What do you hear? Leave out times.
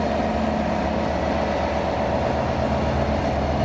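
Direct Rail Services Class 68 diesel locomotive passing with its Caterpillar V16 engine running.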